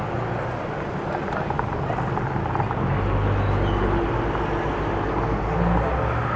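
Low, steady engine and tyre rumble of a Bentley Bentayga SUV moving off slowly in city traffic, swelling slightly about three and a half seconds in.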